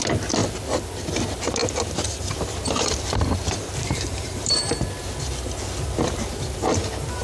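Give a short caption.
Hands working the accelerator pedal assembly under the dashboard.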